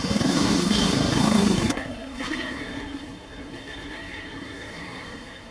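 A motor vehicle engine running close by, cutting off abruptly about one and a half seconds in, leaving a much quieter background.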